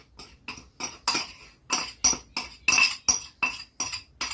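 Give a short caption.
Wire whisk clinking against a glass mixing bowl.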